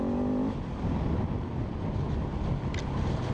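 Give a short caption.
Off-road motorcycle engine revving and easing off over and over as the bike rides through deep mud ruts.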